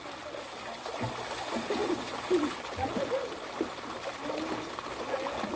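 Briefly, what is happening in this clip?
Pool water splashing and running steadily from the dolphin fountains, under faint, distant chatter of people in the pool.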